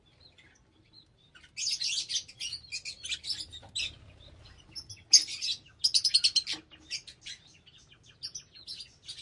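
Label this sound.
parrot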